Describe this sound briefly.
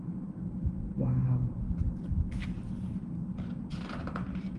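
Glossy photo-book pages being handled and turned.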